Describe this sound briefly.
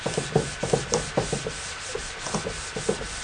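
Handheld whiteboard eraser rubbing across a whiteboard in a run of quick, irregular wiping strokes, clearing off marker writing.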